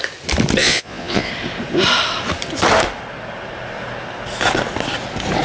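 Handling noise from a phone camera being fumbled: a few clicks and rustles, then one sharp knock about three seconds in, the loudest sound.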